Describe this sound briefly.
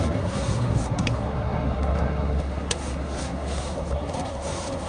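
Steady low mechanical hum, engine-like, with a few faint sharp clicks scattered through it.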